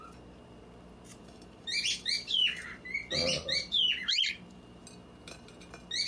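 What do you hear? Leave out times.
Lutino cockatiel singing: four phrases of quick rising and falling whistled notes with short pauses between them.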